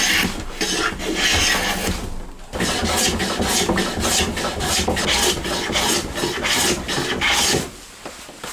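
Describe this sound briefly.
Hand plane shaving down the edge of a wooden handle blank in rapid repeated strokes, each a short rasping swish of the blade taking off a curl of wood, to cut a taper.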